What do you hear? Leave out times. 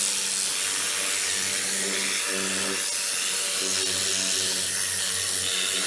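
Compressed air hissing steadily through a tornado-style pneumatic cleaning gun as it blasts cleaner into a fabric seat, drawing down the compressor tank.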